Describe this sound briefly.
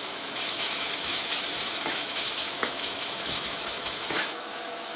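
Bacon, onion and shrimp sizzling in a cast-iron wok while a wooden spatula stirs them, knocking and scraping against the pan in scattered clicks.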